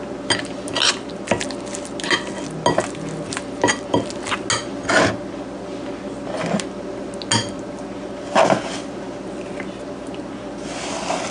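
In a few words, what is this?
spoon and bowl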